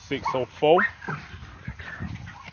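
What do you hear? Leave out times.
American Bully puppies yelping and whining as they play-wrestle.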